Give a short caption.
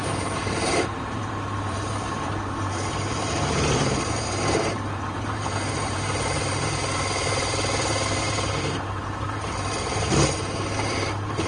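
Wood lathe turning a wooden spindle while a hand-held turning chisel cuts it, a dense rasping scrape over a steady motor hum.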